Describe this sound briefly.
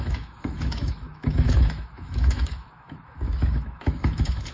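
Soap being grated on a metal box grater.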